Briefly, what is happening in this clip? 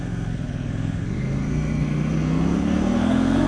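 2019 KTM 790 Duke's parallel-twin engine through an aftermarket Mivv Delta exhaust, heard from a microphone inside the rider's helmet. It pulls up through the revs and drops back again several times, with a handful of sharp cracks in between, over a steady rush of wind.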